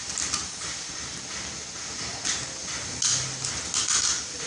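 Cables and plastic connectors being handled: a few short sharp clicks and rustles, bunched near the end, over a steady hiss.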